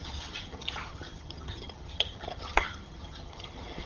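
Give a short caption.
Close-miked chewing and wet mouth sounds of a person eating soft, slightly melted cheesecake, with a few sharp clicks along the way.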